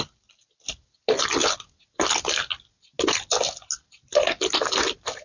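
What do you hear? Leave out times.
Clear glitter slime with small beads being squeezed and kneaded by hand, making sticky squishing sounds with clicks and pops in irregular bursts.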